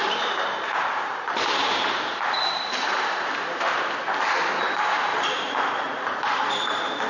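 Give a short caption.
Table tennis rallies: the celluloid ball clicks off the rubber-faced bats and the table in quick back-and-forth exchanges, each hit with a short high ping, with short breaks between points. Voices murmur in the background.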